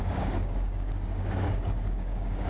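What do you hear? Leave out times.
New Jersey Transit diesel commuter train passing close at speed.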